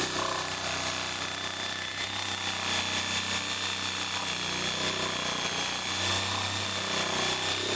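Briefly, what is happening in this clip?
Corded reciprocating saw running with a double-edged M.PS blade, cutting through a wooden beam and the steel screws driven into it. The motor's steady high whine runs over the blade's chatter.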